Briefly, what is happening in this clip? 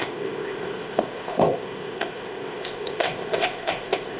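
Metal parts of an airsoft gun clicking, knocking and scraping as they are handled and fitted together by hand during reassembly, with a spring on its guide rod and receiver parts being worked.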